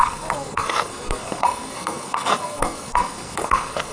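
Table tennis rally on an outdoor concrete table: the ball clicks sharply off the table and the paddles, about two hits a second, several of them followed by a short ringing tone.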